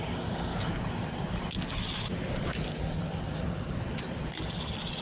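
A few sharp clicks from a spinning rod and reel being worked just after a cast, the loudest about one and a half seconds in and two more about a second apart, over a steady low rumble.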